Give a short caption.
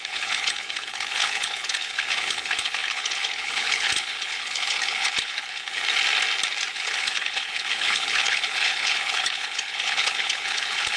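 Small stamped sheet-metal parts clattering in a stamping press line: a dense run of light metallic clinks and rattles that swells in waves.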